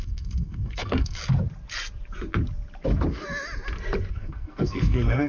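Water slapping against a boat hull with wind on the microphone and a few short knocks, while a person's voice makes wavering strained sounds a little past the middle and again near the end.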